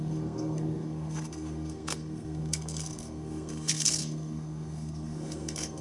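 Steel BBs rattling and clicking inside a Crosman 760 Pumpmaster air rifle as it is tilted and worked to feed them into the magazine: a few sharp clicks and two short rattles around the middle. A steady low hum runs underneath.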